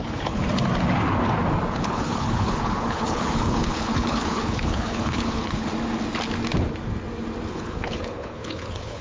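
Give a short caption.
383 stroker small-block Chevy V8 engine running with a steady note.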